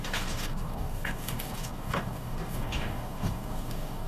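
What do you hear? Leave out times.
Gloved hands handling a foil pack and baseball trading cards.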